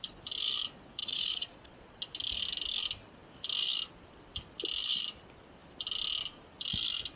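Fishing reel's drag buzzing in short bursts, about once a second, as a big fish on the line pulls line off against it, with a few small clicks in between.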